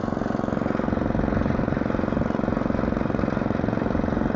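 Walk-behind motor hoe's small petrol engine running steadily under load while its hoe feet work the soil between crop rows.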